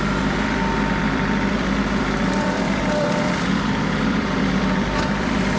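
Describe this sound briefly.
John Deere 3038E compact tractor's three-cylinder diesel engine running steadily.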